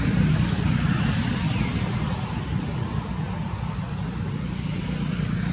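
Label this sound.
rumble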